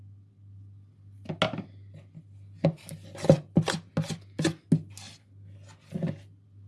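Metal spoon knocking and scraping against a mixing bowl while scooping cake batter: a quick run of about eight sharp clinks and scrapes, starting about a second in and stopping about six seconds in.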